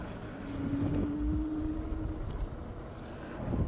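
Rumbling wind and road noise on the microphone while riding, with a single steady tone held for about a second and a half starting just under a second in.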